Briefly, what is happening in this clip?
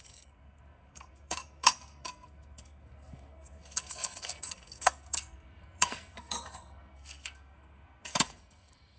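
Metal tongs and charcoal clinking and clattering against a metal samovar as glowing coals are loaded into its firebox.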